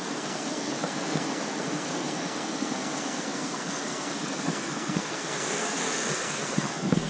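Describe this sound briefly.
Steady rush of a river flowing over rocks, with a few faint clicks and scuffs from footsteps and handling.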